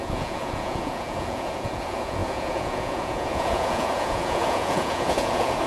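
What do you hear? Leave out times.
Humsafar Express passenger train running at speed, heard through an open coach doorway.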